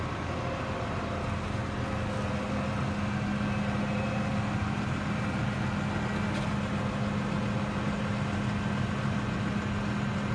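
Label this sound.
tractor engine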